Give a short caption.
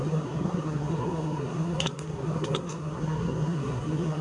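A steady low hum.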